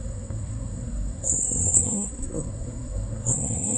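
A marker squeaking across a glass lightboard in two strokes, about one and a half seconds in and again near the end, each a thin high squeal rising slightly in pitch.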